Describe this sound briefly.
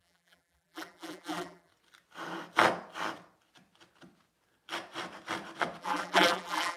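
A fine-toothed 15 TPI backsaw crosscutting a small piece of poplar by hand, each stroke a rasping rub of teeth through the wood. It starts with a few short starting strokes.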